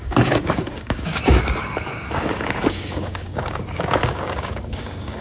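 Irregular knocks, taps and rustling as someone moves about in a boat and handles gear, a little louder about half a second and one and a half seconds in.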